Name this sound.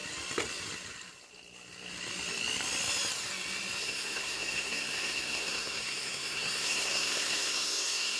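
drill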